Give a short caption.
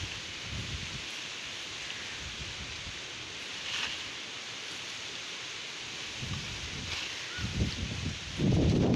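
Mango tree leaves and branches rustling as a long bamboo fruit-picking pole with a cloth net is pushed among them, over a steady outdoor hiss.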